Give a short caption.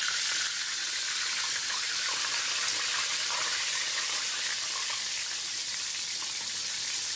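Floured, custard-soaked bread slices (torrijas) frying in hot oil in a frying pan.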